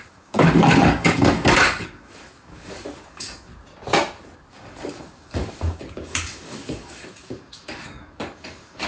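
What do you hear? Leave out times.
Scattered plastic clicks and knocks as the dust container of a Bosch BGS21X320 bagless canister vacuum cleaner is handled and fitted.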